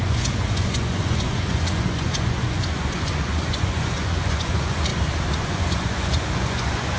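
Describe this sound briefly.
Steady low rumble of wind buffeting the phone's microphone by the sea.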